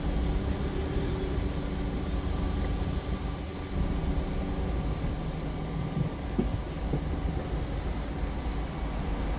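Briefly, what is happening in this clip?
Inside a moving car: steady low engine and road rumble.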